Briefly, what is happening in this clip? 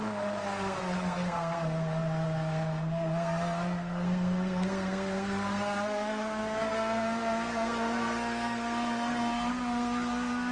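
Racing car's engine heard from inside the cabin at full effort.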